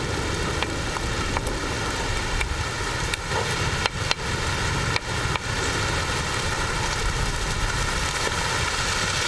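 A hand-held stone grinding green plants into a paste on a flat stone slab: a steady rough scraping with scattered light knocks, as the herbal ointment is being prepared.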